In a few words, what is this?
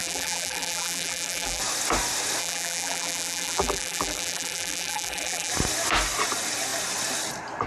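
knife chopping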